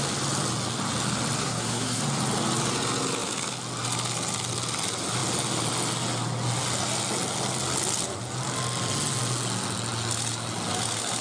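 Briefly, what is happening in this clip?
Engines of several 1980s full-size demolition derby cars running together in the arena, a steady low drone that rises and falls a little as they drive and rev.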